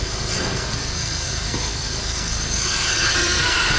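A steady mechanical drone with a high whine, growing louder near the end.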